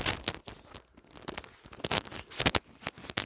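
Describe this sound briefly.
Two people eating rice and egg curry with their hands: irregular wet clicks and smacks of chewing, with fingers squishing rice and tapping the steel plates.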